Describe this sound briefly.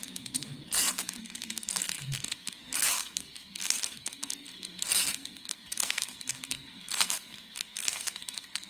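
Plastic 3x3 Rubik's cube being turned by hand.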